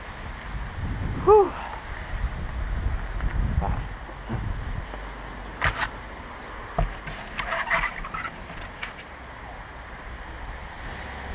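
Helmet-mounted camera on a mountain bike rolling slowly over grass: a steady low rumble from the ride, with a few sharp clicks from the bike. A brief call about a second in and faint voices later on.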